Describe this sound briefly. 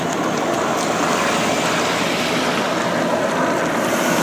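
A slow procession of police cruisers and SUVs passing close by one after another, a steady mix of engine and tyre noise.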